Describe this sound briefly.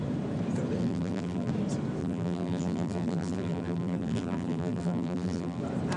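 Steady low rumble of a passenger train's cabin while the train is under way.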